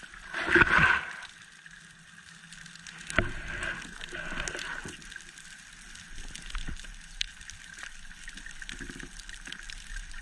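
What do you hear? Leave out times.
Underwater sound of a band speargun firing.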